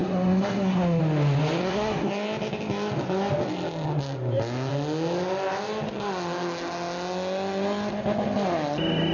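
Rally car engine revving hard as the car slides around a barrel, with tyre noise under it. The revs drop and climb again twice.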